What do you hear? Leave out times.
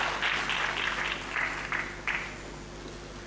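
Audience applauding.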